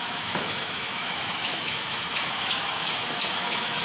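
Steady hiss with a run of sharp, evenly spaced clicks, about three a second, starting about a third of the way in and growing louder toward the end: the mechanism of a large K'NEX Ferris wheel model clicking as it runs.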